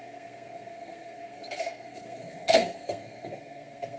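A few light metallic clinks and knocks, the loudest a sharp clank about two and a half seconds in, over a steady motor hum.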